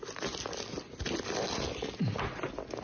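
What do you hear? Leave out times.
Plastic courier packaging crinkling and rustling as a parcel is handled and turned over.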